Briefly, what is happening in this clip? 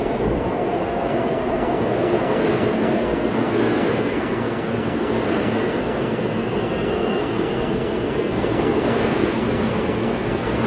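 R160A subway train pulling into the station and slowing to a stop, a loud steady rumble of steel wheels on the rails.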